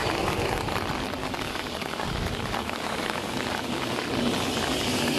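Steady rain falling, an even hiss of countless drops with some wind, growing a little louder near the end.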